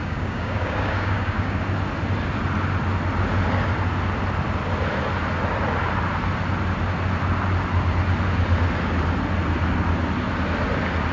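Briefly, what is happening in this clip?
NSW 81 class diesel-electric locomotive.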